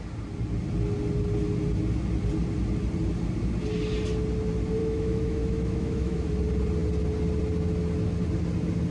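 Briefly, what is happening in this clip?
Boeing 777-200 engines heard from inside the cabin.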